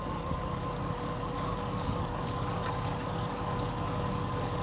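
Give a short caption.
A motor running steadily with a low hum, with water trickling and splashing.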